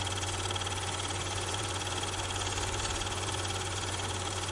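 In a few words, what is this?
machine hum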